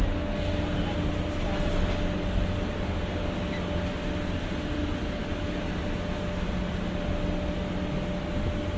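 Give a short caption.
Inside a former JR 203 series passenger car (KuHa 202-3) fitted with an onboard generator: the generator's steady hum of several fixed tones over the even running noise of the railcar.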